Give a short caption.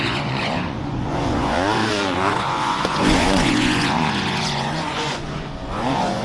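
Several off-road dirt bike engines revving hard, their pitch rising and falling over and over as the riders throttle on and off over the track's hills and jumps.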